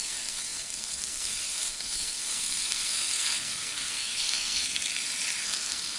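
Raw bacon sizzling as strips are laid one after another into a hot skillet on a camp stove: a steady, crackling hiss that sets in as the first strips hit the pan. A single light click sounds near the end.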